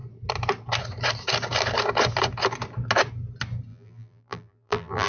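Quick, irregular clicks and ticks of a small pentalobe P5 screwdriver turning out the bottom-case screws of a MacBook Air A2179, with a short pause about four and a half seconds in.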